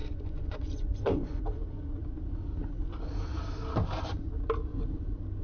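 Hard plastic display case and base being handled: a sharp click about a second in, then a brief scraping rustle with a knock a little later, over a low steady hum.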